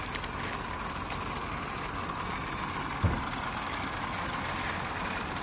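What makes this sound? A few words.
model steam locomotive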